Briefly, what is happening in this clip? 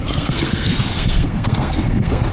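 Wind buffeting the microphone, with light splashing and crackle at the water's edge as a hooked small speckled trout is brought in to the rocks.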